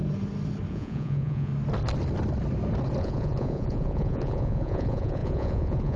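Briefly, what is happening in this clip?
Twin turboprop engines and propellers of an ATR 42 droning steadily, heard inside the cabin on final approach; the drone shifts lower in pitch shortly before touchdown.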